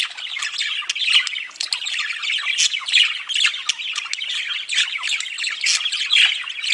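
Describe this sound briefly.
A flock of budgerigars chattering, with many short chirps and squawks overlapping without a break.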